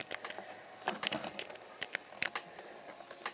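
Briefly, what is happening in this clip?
Brass Yale 50 mm padlocks and their keys being handled.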